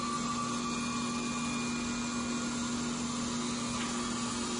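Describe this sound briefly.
Large-format Modix Big-120X 3D printer running a print: its stepper motors whine as the print head moves.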